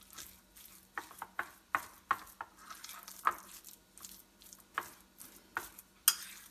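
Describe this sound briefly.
A metal fork stirring raw ground turkey with spices in a ceramic plate, with irregular clicks and scrapes as the fork knocks against the plate.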